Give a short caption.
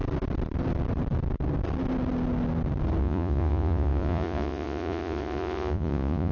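Katech-built V8 of a C6 Corvette Z06 race car at full race pace, heard from inside the car.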